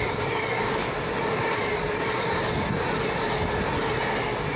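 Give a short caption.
Great Western Railway Hitachi Intercity Express Train passing close by on its underfloor diesel engines, a loud steady rush of wheels on rail with a steady whine on top.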